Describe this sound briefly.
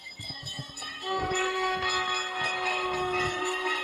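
Puja bells ringing rapidly and continuously for aarati, several bell tones sounding at once.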